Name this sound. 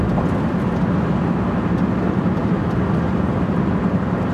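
pickup truck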